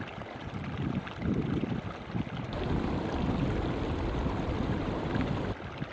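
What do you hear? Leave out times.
Small mountain stream running and trickling over rocks, a steady rush of water.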